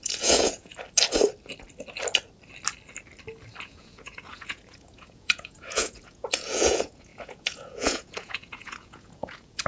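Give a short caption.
Close-up chewing of a roll of rice and kimchi wrapped in roasted seaweed (gim), with irregular bites, crunches and mouth clicks.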